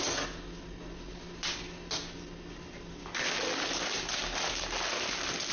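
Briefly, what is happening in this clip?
A few light clicks.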